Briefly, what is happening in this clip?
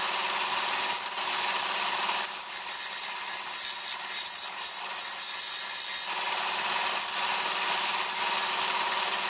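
Belt grinder sanding a small steel part: a steady loud hiss that grows and eases as the piece is pressed against the moving belt.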